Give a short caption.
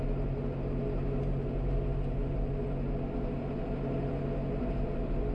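Farm tractor engine running steadily under load while pulling a disc harrow through ploughed soil.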